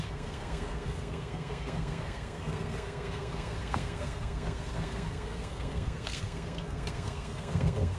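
Twin outboard motors running steadily at trolling speed, with wind buffeting the microphone and water rushing past the stern.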